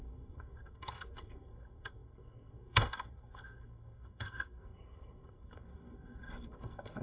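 Scattered clicks and scrapes of a screwdriver tip prying at the clips inside a hard-drive enclosure, with one sharp, loud click about three seconds in.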